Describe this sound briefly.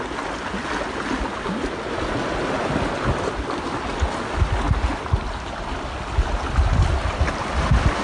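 Sea water washing and lapping at the shore.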